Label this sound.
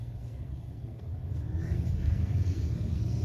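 car interior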